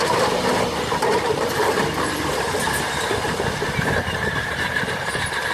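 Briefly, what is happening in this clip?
Diesel engines of a small bulldozer and a dump truck running.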